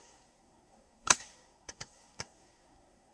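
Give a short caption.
Three Roman candles firing together.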